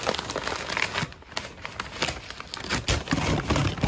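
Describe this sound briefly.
Gift-wrapping paper crinkling and rustling as hands pull a wrapped package open.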